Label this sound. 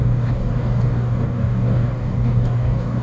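electrical hum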